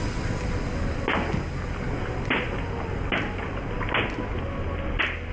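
Water balloons bursting one after another under a slowly rolling car tyre: a series of sharp pops with splashes, about one a second.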